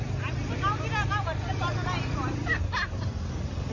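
A vehicle engine runs with a steady low rumble under the overlapping chatter of several people talking, heard from the open back of the moving vehicle.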